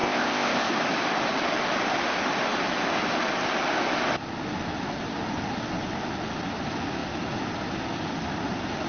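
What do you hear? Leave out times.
White water of a small waterfall rushing over a broad sandstone ledge, a steady, even rush.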